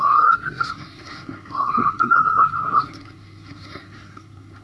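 A person whistling through pursed lips, in short wavering phrases: a rising whistle at the start, a two-part whistle about two seconds in, and a brief lower note near the end.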